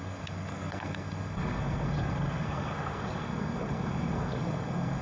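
Steady low engine rumble from somewhere off in the distance, with a few sharp clicks about half a second in and a short high chirp, typical of a small bird, repeating about once a second after that.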